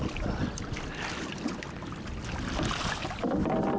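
Wind buffeting the microphone over water sloshing and splashing, with uneven knocks. A brief held pitched sound about three and a half seconds in.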